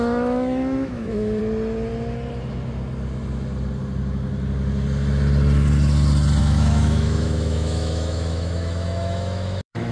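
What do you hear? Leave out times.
Motorcycle engines accelerating out of a hairpin bend and passing close by, one machine after another with abrupt cuts between them.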